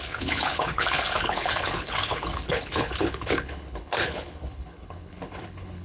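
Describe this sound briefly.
Milk pouring from a carton into an empty stainless-steel saucepan.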